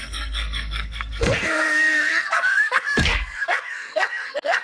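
Loud laughter: a quick run of pitched bursts, about five a second, then a held cry and several short laughs that fall in pitch.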